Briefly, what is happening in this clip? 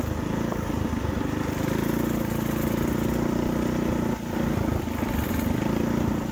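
Coleman gas minibike's small single-cylinder four-stroke engine running while riding, its pitch shifting up and down as the throttle is worked, with brief dips in speed here and there.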